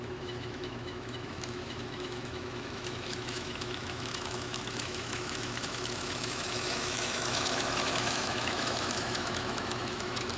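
Model freight train running past, led by an Erie Lackawanna SD45 locomotive: a steady hum with many small clicks of wheels on track. It grows louder as the locomotive and cars pass close, most of all about seven and a half seconds in.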